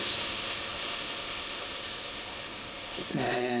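Gravity-feed airbrush hissing steadily as its trigger is lightly pulled and it sprays paint: a soft, even, high hiss of air.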